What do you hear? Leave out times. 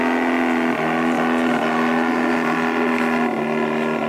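Giant-scale RC Cessna 182's 85 cc four-stroke engine running in flight, a steady drone whose pitch dips slightly a few times.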